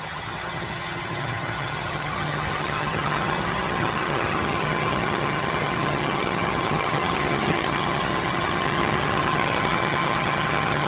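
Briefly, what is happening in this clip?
Fire engine's diesel engine starting and running, driving the fire pump.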